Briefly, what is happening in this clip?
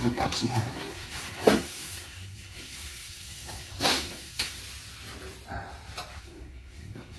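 Two people eating soup from bowls with metal spoons.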